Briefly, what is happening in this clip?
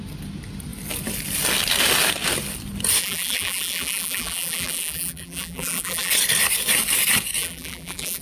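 A white plastic scraper scraping thick frost and ice off a freezer's inner walls, close up, in quick repeated rasping strokes.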